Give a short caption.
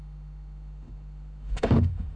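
Barn owl knocking and scrabbling against the wooden nestbox as it goes up to the entrance hole.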